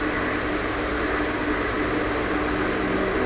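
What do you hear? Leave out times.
Steady low hiss of room and microphone noise, with a few soft, separate clicks from the computer's mouse and keyboard.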